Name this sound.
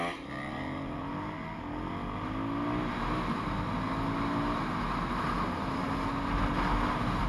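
motorcycle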